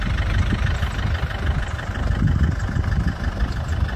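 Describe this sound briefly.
Kubota tractor's diesel engine running steadily.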